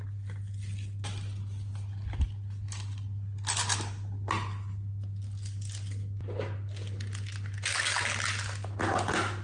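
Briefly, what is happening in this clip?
Plastic glitter containers being handled, opened and shaken, with glitter and sequins sprinkled onto slime in a glass dish. It comes as a series of short clicks, taps and rustles.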